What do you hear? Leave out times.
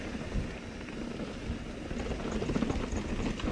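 Mountain bike rolling down a dirt singletrack over leaf litter: a steady rumble of wind buffeting the camera microphone and tyre noise.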